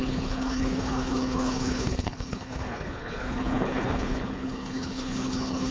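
Sea-Doo Wake 170 personal watercraft's engine running at a steady cruising pitch. About two seconds in, the engine tone breaks off for roughly a second, with a couple of sharp knocks, then comes back steady.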